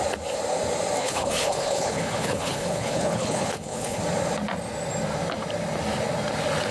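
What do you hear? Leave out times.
A run of sharp wooden snaps and knocks at irregular intervals, as of sticks and kindling being broken and handled.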